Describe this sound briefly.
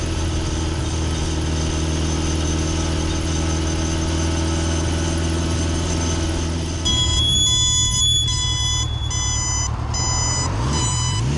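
Honda CB750's inline-four engine running on the road, holding a steady pitch while cruising.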